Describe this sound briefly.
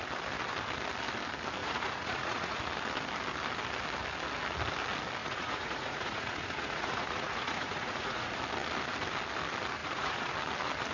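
Steady summer rain falling: an even, unbroken hiss of drops that stays at the same strength throughout.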